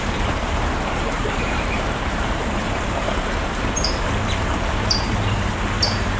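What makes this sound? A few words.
bird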